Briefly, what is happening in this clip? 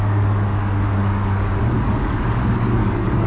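VR6-swapped Volkswagen Mk3 running at steady motorway cruise, heard from inside the cabin over tyre and road noise.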